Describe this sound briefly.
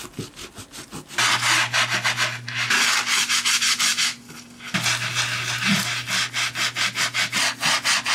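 A gloved hand scrubbing liquid laundry detergent over the carved surface of a linoleum block to clean off the ink: a faint, rapid back-and-forth rubbing that stops briefly a few times. A steady low hum runs underneath.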